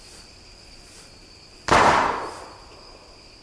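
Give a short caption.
Insects chirping steadily in an even pulse.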